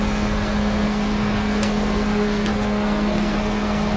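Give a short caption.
Steady mechanical hum with a constant low drone and a fainter higher tone above it, with a few faint ticks.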